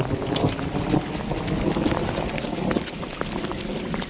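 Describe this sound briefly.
Rain pattering close to the microphone, with many small drop ticks, over wind buffeting the microphone.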